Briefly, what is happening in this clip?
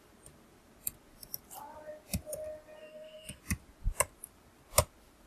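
Computer keyboard typing: scattered single keystrokes clicking at an irregular, unhurried pace with pauses between them.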